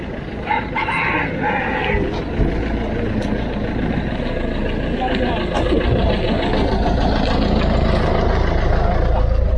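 A rooster crowing once, about a second in, over the murmur of voices of a market crowd; a low engine rumble builds and grows louder toward the end.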